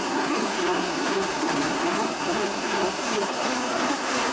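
Electric stand mixer running steadily at speed, its wire balloon whisk beating eggs, sugar and vanilla in a stainless steel bowl to whip them into a cream.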